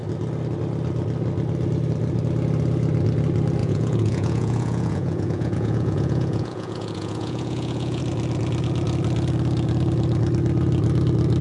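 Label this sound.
motorcycle engine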